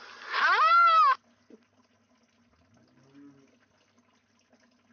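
Indian rhinoceros giving a high, pitched call that rises and then falls, lasting under a second, about half a second in. After it the sound is quiet except for a faint low hum about three seconds in.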